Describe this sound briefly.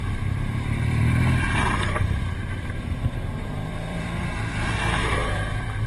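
Motorcycles running along a gravel road, heard under wind noise on the microphone.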